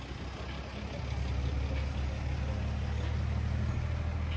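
A Condor box truck's diesel engine running close by, getting louder about a second in as the truck pulls away and drives past, with a steady low hum.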